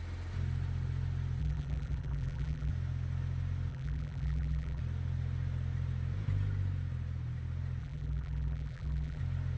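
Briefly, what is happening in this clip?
Porsche GT3 RS's 4.0-litre flat-six idling steadily through its twin centre exhaust tips, with the exhaust valve closed.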